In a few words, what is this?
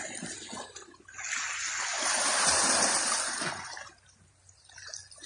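ocean waves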